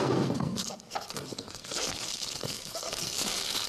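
Small cardboard trading-card boxes being handled, with several knocks as they are tapped and set down on the table. From about two seconds in there is a steady rustle of packaging.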